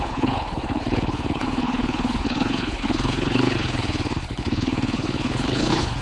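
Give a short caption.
Beta RR 450 four-stroke single-cylinder enduro engine under way, its pitch rising and falling over and over as the throttle is opened and closed. Now and then there is a short knock.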